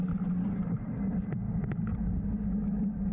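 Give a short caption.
Motor vehicle on the move, its engine holding a steady low hum over a low road rumble.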